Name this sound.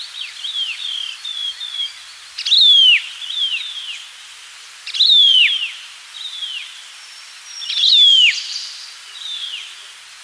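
bird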